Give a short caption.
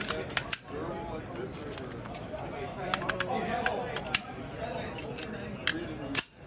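Sharp clicks and snaps of a bulletproof backpack's buckles and straps and of a carbine being handled as the rifle is drawn from the pack-turned-vest and brought to the ready, about a dozen scattered clicks, over background crowd chatter.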